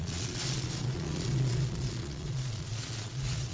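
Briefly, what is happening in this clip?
Disposable plastic gloves crinkling and a dye brush scratching as thick black hair dye is worked into curly goat-hair doll hair: irregular rustles and scrapes throughout, over a low hum that comes and goes.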